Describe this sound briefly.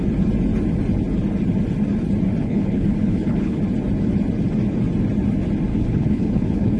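Steady low rumble of a car driving, heard from inside its cabin, with no distinct knocks or other events.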